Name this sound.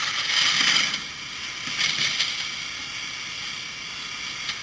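vehicle extrication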